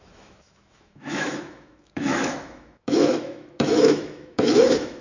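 Flat hand file rasping across the wooden handle scales of a knife, shaping the wood. About half a second in, five strokes begin, roughly one a second, each starting sharply and fading off.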